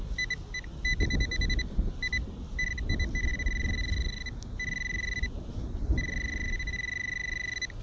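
Nokta AccuPoint pinpointer beeping at one high pitch, homing in on a buried metal target: short beeps come faster and faster, then give way to long unbroken tones, and the beeping stops near the end. Low rustling and a few thumps from handling and digging run underneath.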